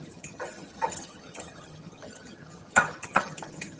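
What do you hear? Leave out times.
A metal spoon beating eggs into mashed banana in a ceramic bowl. A few separate clinks against the bowl come first.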